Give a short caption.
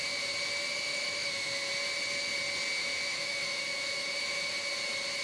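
Happymodel Mobula tiny-whoop FPV drone in flight, its small motors and propellers giving a steady high whine that barely changes pitch, with only slight wavers.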